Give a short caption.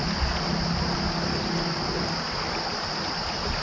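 Shallow creek running steadily over a gravel riffle, with a steady high insect chorus, typical of crickets, above it.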